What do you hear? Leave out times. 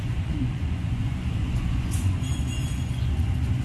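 Steady rumble of road traffic.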